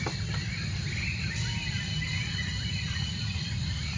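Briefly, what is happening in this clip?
Outdoor ambience: insects keeping up a steady high tone, with many scattered bird chirps over a low steady rumble.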